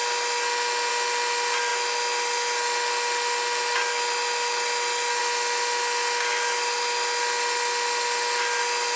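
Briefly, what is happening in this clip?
Metal lathe running steadily while turning a bronze rod, with a constant whine from its motor and drive.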